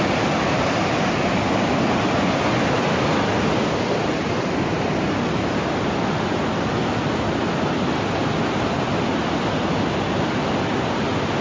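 Mountain creek rushing in white water over boulders and small falls: a loud, steady rush of water.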